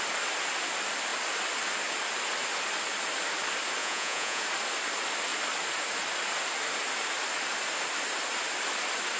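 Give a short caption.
Staged-combustion liquid rocket engine firing steadily on a test stand: a loud, even rushing hiss that holds without change, with no pitch or pulsing in it.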